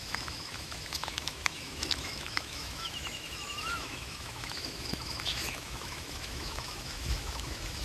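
Outdoor ambience beside a swollen, flooded river: a steady low rumble with scattered faint clicks, and a short chirping call about three and a half seconds in.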